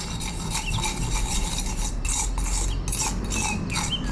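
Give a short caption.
Steel palette knife scraping and smearing a sticky paste of pigment, gum arabic and honey across a slab in repeated strokes, grinding the pigment finer as the paint is mulled.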